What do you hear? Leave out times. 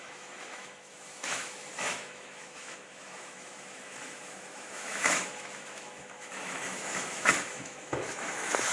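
Protective film being peeled off a large acrylic sheet.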